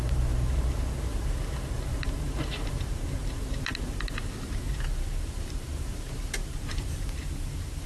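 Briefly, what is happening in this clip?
Steady low rumble of a car driving at road speed, engine and tyres heard from inside the car.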